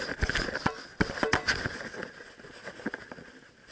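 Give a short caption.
Crackling, rubbing and knocking of an action camera strapped to a puppy as the dog moves about, the mount and fur scraping against the housing. A faint steady high tone runs underneath.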